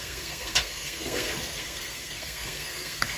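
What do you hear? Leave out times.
Kitchen knife cutting vegetables and squid on a wooden cutting board, with a few separate knocks over a steady rushing noise.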